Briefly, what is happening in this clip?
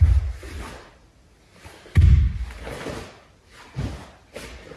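Bare feet stepping and stamping on a sports-hall floor during a nunchaku kata.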